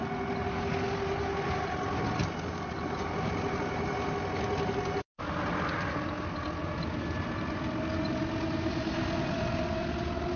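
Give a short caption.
Inside the cabin of a small rechargeable electric car on the move: steady road and wind rumble with the electric motor's whine.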